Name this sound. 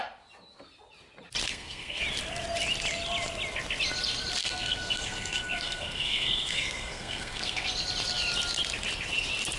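animal calls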